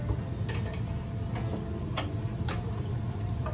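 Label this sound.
wok ladle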